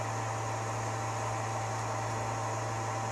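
Searl-effect generator replica running: a steady low hum with a constant higher tone over an even airy whir.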